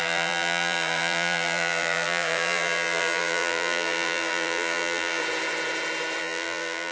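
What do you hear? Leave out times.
Giant-scale radio-controlled model helicopter, a replica of the five-bladed Agusta-Sikorsky HH-3F, running steadily.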